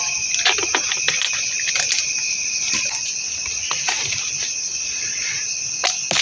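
Steady chirring of crickets, with scattered sharp clicks and taps from handling things at a camp stove; the loudest two come close together about five and a half seconds in.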